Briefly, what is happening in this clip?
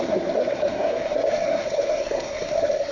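Underwater sound picked up by a camera in a waterproof housing on a scuba dive: muffled gurgling water with a steady hum.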